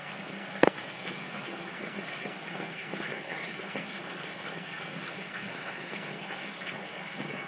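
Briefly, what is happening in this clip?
Steady rush of splashing water from an aquarium waterfall, even and unbroken.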